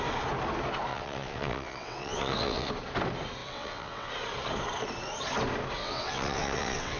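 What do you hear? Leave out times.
Electric RC car motor whining, its pitch rising and falling again and again as the throttle is worked, over a steady rumble of the tyres on a dirt track, picked up by a camera mounted on the car.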